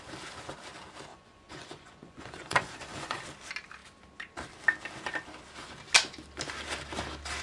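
Hands rustling the fabric of a backpack's front pocket as small items are pushed back into it, with a few sharp clicks and knocks, the loudest about five and a half seconds in.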